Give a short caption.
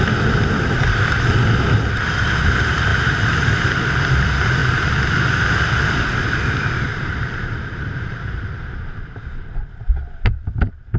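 Wind rushing over the camera microphone during a parachute canopy descent, with a steady high whistle.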